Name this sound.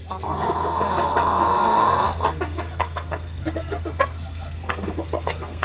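rooster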